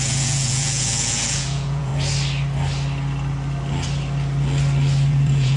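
Small petrol engine of lawn equipment running at a steady speed, a constant hum. A hiss over it drops away about one and a half seconds in.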